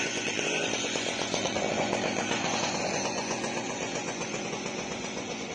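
Chainsaw of an Alaskan sawmill idling steadily, its two-stroke engine running with a fast, even beat.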